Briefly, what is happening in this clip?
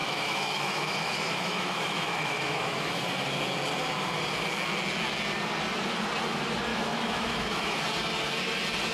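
Several two-stroke racing kart engines running at speed as a group of karts goes by, a continuous buzzing drone.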